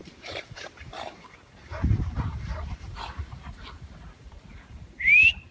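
Two Presa Canario dogs play-fighting in deep snow, with scuffling noises and low rumbling. Near the end one dog lets out a single short, high yelp that rises in pitch.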